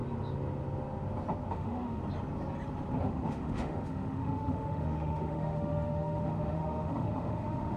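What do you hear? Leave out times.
JR West 201 series electric train accelerating, its traction motors and gears whining in several tones that climb steadily in pitch as it gathers speed, over a low running rumble. Sharp clicks from the wheels on the rails come through now and then, and the sound grows louder throughout.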